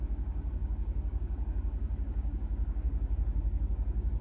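Mercedes-Benz G550's V8 engine idling, heard from inside the cabin as a steady, evenly pulsing low rumble.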